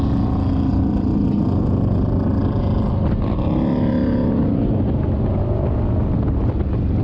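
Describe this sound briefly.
Motorcycle engine running at road speed.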